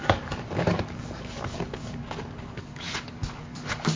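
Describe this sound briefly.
White foam floor mat panels being handled and pressed together edge to edge by hand: irregular soft knocks, rubbing and clicks.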